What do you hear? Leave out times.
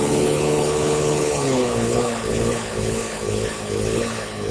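Bajaj Discover 100's single-cylinder four-stroke engine running on its first start after four to five years laid up, revved repeatedly by hand: quick blips.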